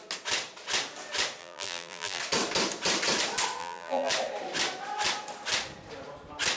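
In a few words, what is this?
airsoft gun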